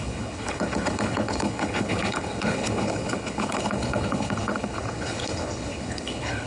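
Small sharp clicks and taps of a screwdriver and loose metal parts on the opened laptop's dirty logic board and hinge screws, with one louder click about two and a half seconds in. A chicken calls briefly near the end.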